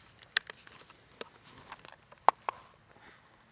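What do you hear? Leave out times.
Sharp metallic clicks and snaps from the break action of a Savage Model 42 .22 LR/.410 combo gun being reloaded, snapped shut and its hammer cocked.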